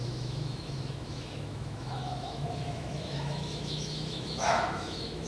Braddock Street Backyard - Thursday afternoon in North Philadelphia
Recorded w/ Sound Devices MixPre-6 w/ Studio Projects C-4 Small Diaphragm Stereo Pair Microphones in a Philadelphia backyard at 4:30 pm on Thursday afternoon.
Pennsylvania, United States of America, 26 March, 16:40